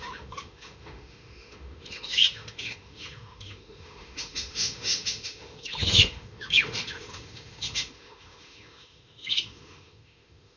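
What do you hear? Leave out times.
Budgerigars chirping and chattering in short bursts, with wing flaps as birds move on and off the feeding dish.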